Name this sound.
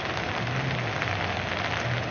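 outdoor ambience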